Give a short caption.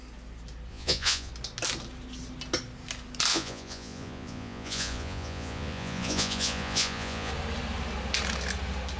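Stripped copper wire and its plastic insulation being handled.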